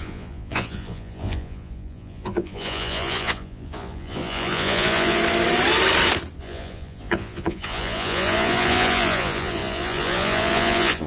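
Power drill boring holes into the plastic battery holder of an electric unicycle. After a few clicks and short trigger bursts it runs twice, for about two and about three seconds, its motor pitch rising and falling as the speed and load change.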